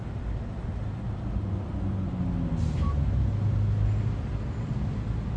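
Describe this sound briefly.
A motor vehicle's engine runs steadily at idle with a low hum.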